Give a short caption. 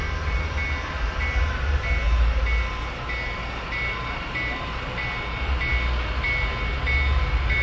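HO scale model diesel locomotive and hopper train running on a club layout, heard as a steady low rumble with faint steady high tones and a rapidly pulsing high tone.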